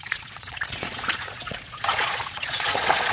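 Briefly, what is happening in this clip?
Wet splashing and crackling of a mass of stinging catfish writhing and slapping together in shallow muddy water.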